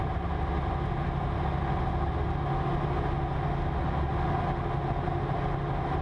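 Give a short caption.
Single-engine piston light aircraft's engine and propeller running steadily at high power during the climb-out after takeoff, heard inside the cockpit as an even, unchanging drone.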